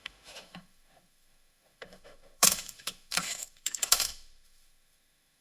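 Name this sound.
workbench clatter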